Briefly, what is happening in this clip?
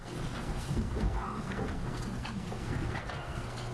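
A small group of people applauding by hand.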